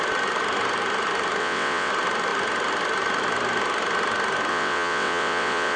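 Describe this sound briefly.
Cine film projector running: a steady mechanical whir and clatter with a constant high-pitched tone running through it.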